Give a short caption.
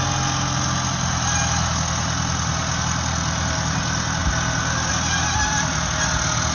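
Diesel engine of a Lindner transporter running steadily as it drives across the grass with a slurry tanker on its back, getting gradually louder as it approaches.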